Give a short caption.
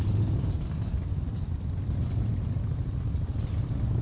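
Several V-twin cruiser motorcycle engines idling and pulling away at low speed, a steady low rumble.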